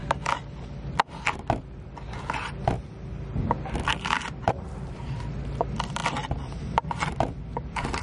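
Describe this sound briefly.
Large chef's knife chopping a yellow bell pepper on a wooden cutting board: irregular knocks of the blade against the board mixed with the crunch of the pepper being cut. A steady low rumble runs underneath.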